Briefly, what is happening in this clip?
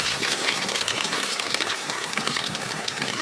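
Prawn vadas deep-frying in hot oil in a metal wok.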